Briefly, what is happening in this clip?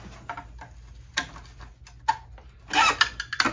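A new HEI distributor being handled and its cap taken off: scattered clicks, taps and scrapes of plastic and metal.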